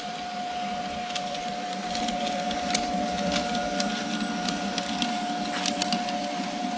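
LGB G-scale electric model locomotive running on garden track: a steady whine from its motor and gearing, with light clicks from the wheels over the rail joints. It grows slowly louder as it comes close.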